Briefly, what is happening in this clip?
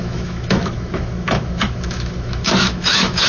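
Ryobi cordless drill/driver backing screws out of a plastic appliance housing.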